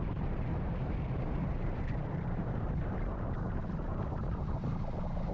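Keeway Buccaneer 250i motorcycle engine running steadily at riding speed, mixed with wind rushing over the microphone.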